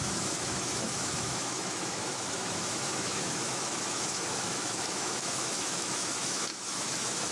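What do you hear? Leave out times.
Heavy thunderstorm downpour.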